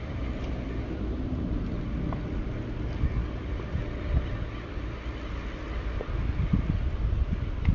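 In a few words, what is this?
wind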